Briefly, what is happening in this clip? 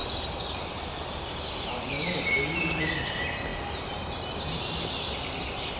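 Several woodland birds singing and calling at once: short chirps, trills and quick falling whistles, over a steady low rumble.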